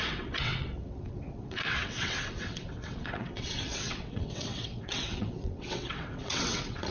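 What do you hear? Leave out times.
Wooden Scrabble letter tiles being moved about by hand on a wooden tabletop: scattered light clicks as tiles knock and are set down, with a few short sliding scrapes.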